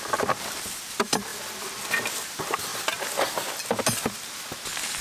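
Dry leaf litter and dirt crunching and rustling close up as a cardboard concrete form tube is set into a hole and handled, in irregular crackles.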